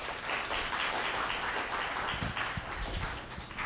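An audience applauding: a dense patter of many hands clapping that builds about half a second in and fades out near the end.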